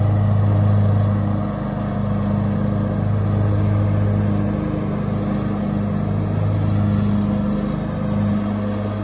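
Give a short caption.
Troy-Bilt riding lawn mower's engine running steadily as the tractor drives across the lawn.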